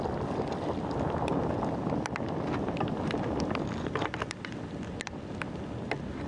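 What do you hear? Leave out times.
Wind buffeting the microphone of a camera carried on a moving bicycle, mixed with frequent sharp clicks and rattles.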